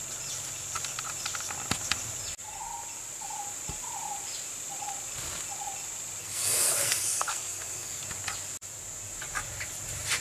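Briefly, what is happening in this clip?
Scattered small clicks and taps of a paintbrush being handled in a plastic cup of oil while finishing a wooden knife handle, over a steady high-pitched whine and low hum.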